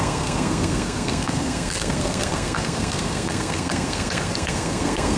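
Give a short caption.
A cat eating wet cat food close up.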